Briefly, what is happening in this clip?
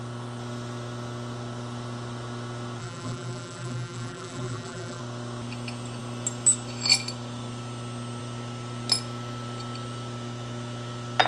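Steady electrical mains hum, with a few light metallic clinks of small steel parts being handled.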